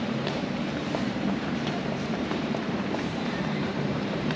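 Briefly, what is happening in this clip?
Footsteps on a concrete floor, heard as scattered faint clicks over a steady hum of room air handling.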